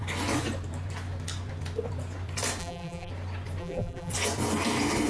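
A few short rustling, rubbing noises over a low steady hum, the longest about four and a half seconds in.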